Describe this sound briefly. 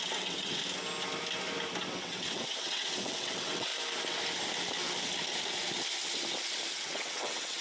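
Heavy construction machinery at work: continuous, loud engine and mechanical clatter that changes suddenly in level and tone several times.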